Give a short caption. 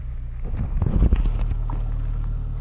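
Motor boat engine running steadily close by, under wind rumbling on the microphone.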